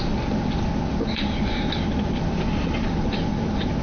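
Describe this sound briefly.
Close-miked chewing of soft, sauce-drenched food, with scattered small wet mouth clicks.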